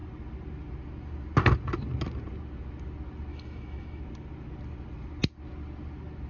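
Clicks from handling a Buck Spitfire folding knife as its blade is swung on the pivot and a small screwdriver works its screws. A quick cluster of clicks comes about one and a half seconds in, and one sharp click about five seconds in, over a low steady background noise.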